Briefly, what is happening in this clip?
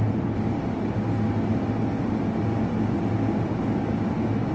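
A machine running steadily: a constant low hum with fainter higher whining tones, unchanging throughout.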